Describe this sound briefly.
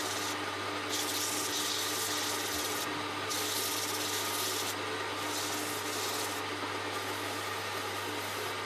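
Wood being rubbed with an abrasive, with a steady low hum underneath.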